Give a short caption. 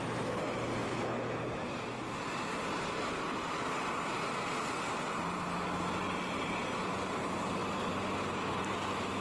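Airbus A350-900 airliner being pushed back by a tug: a loud, steady turbine rush and whine.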